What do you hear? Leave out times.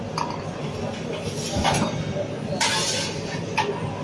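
Kitchen clatter from work at a deck pizza oven.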